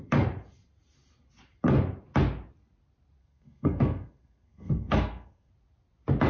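Wooden boards knocked and set down on a wooden workbench: about eight short thunks, several coming in pairs.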